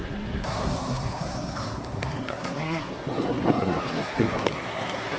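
Steady low rumble of diesel trucks idling around a truck yard, with scattered light knocks and clicks over it.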